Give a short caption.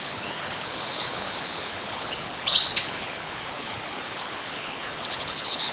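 Birds singing and calling, with scattered sharp chirps, warbles and a rapid trill, over a steady background hiss.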